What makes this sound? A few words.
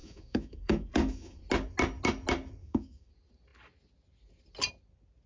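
tapping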